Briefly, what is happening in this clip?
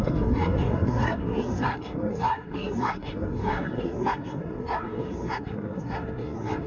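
A 1932 R1 subway car running through a tunnel: a loud steady rumble of traction motors and steel wheels on rail.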